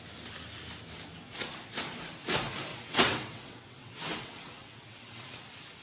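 Plastic trash bag liner rustling as it is opened up, in several short crinkles, the loudest about two and a half seconds in.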